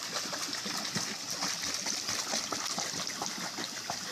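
Pool water splashing and lapping in small irregular splashes around an Italian greyhound paddling in a life vest.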